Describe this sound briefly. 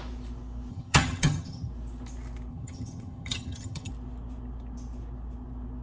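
Eggs being cracked against the rim of a mixing bowl.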